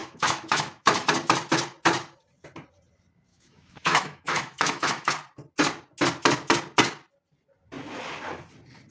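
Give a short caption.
Pneumatic nail gun firing nails into wooden cabinet panels.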